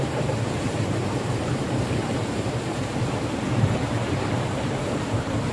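River water flowing with a steady, even rushing.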